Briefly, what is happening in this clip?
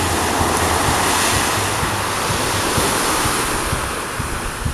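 Small waves breaking and washing up a sandy beach.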